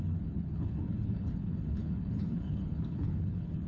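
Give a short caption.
NS DDZ double-deck intercity train running between stations, heard from the driver's cab: a steady low rumble with occasional sharp clicks from the track.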